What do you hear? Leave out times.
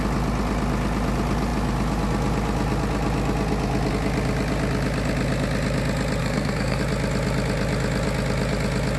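Large engine of a pond-draining water pump running steadily.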